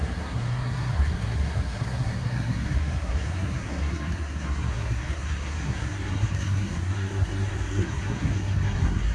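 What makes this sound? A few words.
car engine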